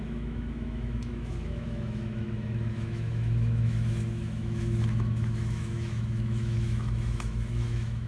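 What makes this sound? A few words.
lawn mower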